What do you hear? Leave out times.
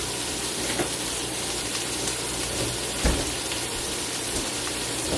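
Chicken and vegetables sizzling steadily in a skillet on a gas burner.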